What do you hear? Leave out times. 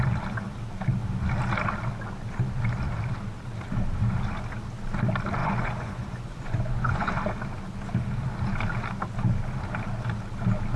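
Water rushing along the hull of a narrow sprint racing boat moving at speed over a steady low rush.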